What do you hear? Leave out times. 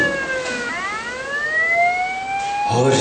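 A siren wailing.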